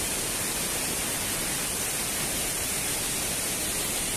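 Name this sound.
waterfall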